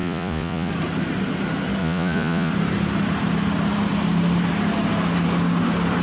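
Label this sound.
engine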